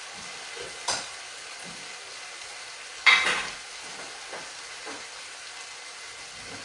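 Pan of mixed-grain risotto simmering gently on a gas hob, with a sharp click about half a second in and a louder clatter about three seconds in.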